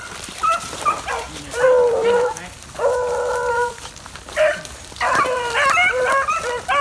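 Beagles baying as they run a rabbit's trail: a mix of short chop barks and long drawn-out bawls, with several dogs overlapping about five and a half seconds in.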